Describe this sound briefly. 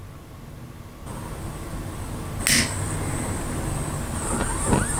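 Pocket lighter held lit against heat-shrink tubing on a crimped battery-cable lug.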